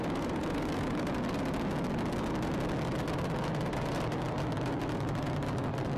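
Space Shuttle Discovery's rocket engines at full thrust during ascent: a loud, steady, rumbling noise.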